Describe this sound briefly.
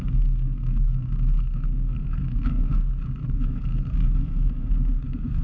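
Single-engine propeller airplane heard from inside the cockpit: engine and propeller running at low power with a steady low rumble, plus airflow and wheel rumble as it lands and rolls out on the runway.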